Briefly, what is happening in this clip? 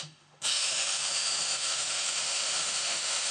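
Battery-powered angle grinder fitted with a chainsaw bar-and-chain conversion, running and cutting into a log.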